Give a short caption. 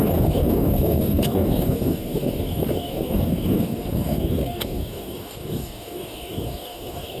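Wind buffeting the camera microphone on a fixed-gear bicycle ridden at race speed.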